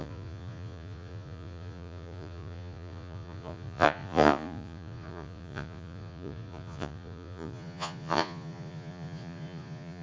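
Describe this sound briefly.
Small steel parts of a hammer drill's tool holder clinking and clicking as they are taken apart by hand with circlip pliers, including a retaining ring and a spring.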